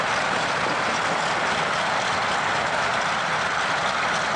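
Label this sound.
aircraft engine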